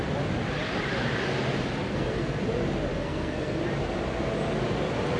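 City street ambience: a steady hum of road traffic with a faint murmur of distant voices.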